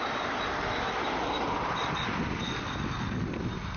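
Road traffic noise with a steady rumble that swells around two to three seconds in, as a vehicle goes by. It cuts off abruptly near the end.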